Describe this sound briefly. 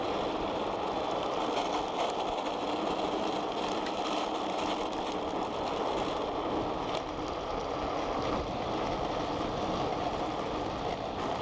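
Steady rush of wind over the microphone mixed with the roll of small wheels on asphalt as an engineless gravity speed trike descends a road at speed.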